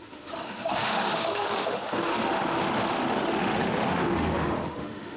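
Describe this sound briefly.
Drum wood chipper running.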